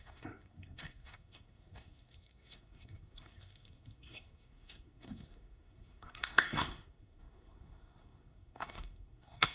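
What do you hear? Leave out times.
Hands squeezing and kneading glossy slime mixed with foam clay, pressing it into plastic moulds: irregular wet pops, squelches and crackles.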